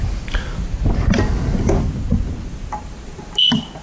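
Hands working the plastic wire-spool holder and its retaining knob on a MIG welder: a few sharp clicks and knocks over a low handling rumble, with a short high tone about three and a half seconds in.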